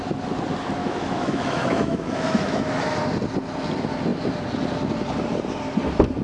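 Highway traffic passing with wind on the microphone, one vehicle going by with a slowly falling whine, over a steady low hum. A single sharp knock about six seconds in.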